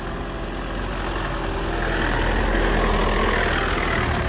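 Vehicle engine and road noise swelling to a peak about two and a half seconds in, then easing off again.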